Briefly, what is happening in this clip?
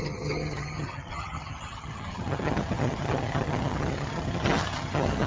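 A helicopter's rotor and engine running close by and loud, with uneven thumps.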